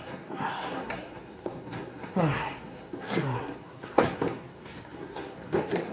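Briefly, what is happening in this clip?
Irregular metallic clinks, knocks and scrapes of a replacement alternator being worked down into a tight engine bay and against its mounting brackets.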